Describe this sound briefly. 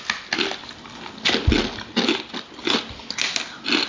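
Two people biting and chewing thin, hard cauliflower crisps, giving many sharp, irregular crunches close to the microphone.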